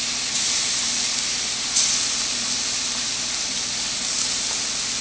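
Seasoned chicken breast strips sizzling in a very hot nonstick frying pan: a steady high hiss that grows louder about half a second in, with a brief flare about two seconds in, as more strips are laid in.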